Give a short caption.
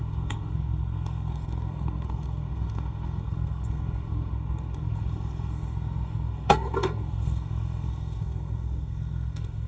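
A steady low engine hum, like a vehicle idling, runs throughout.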